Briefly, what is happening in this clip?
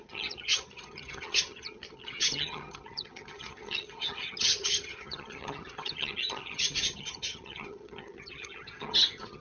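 Budgerigars shuffling in a nest box of wood shavings: scratchy rustling and light clicks, with short high chirps here and there, over a faint steady hum.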